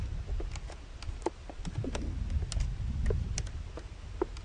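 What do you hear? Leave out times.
Scattered light clicks and ticks at an irregular pace.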